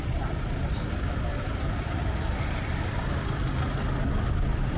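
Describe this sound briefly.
Car engines running at low speed, with a steady rumble of slow traffic in a car park.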